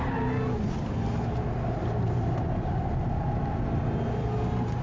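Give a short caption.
Ford Shelby GT500's V8 engine, heard from inside the cabin, revving up and down while the car is driven hard on a track.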